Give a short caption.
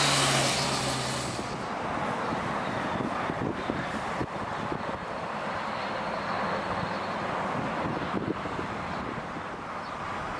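Yamaha FZ6 Fazer S2's 600 cc inline-four engine running with the bike standing in neutral.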